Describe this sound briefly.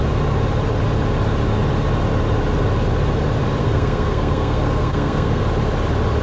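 Steady drone of a Grumman AA-5 single-engine light aircraft's piston engine and propeller, heard from inside the cabin on the approach to the airfield.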